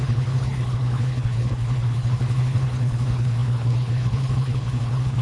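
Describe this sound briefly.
A 333 cubic-inch stroker small-block Ford V8 idling steadily, heard over the open engine bay.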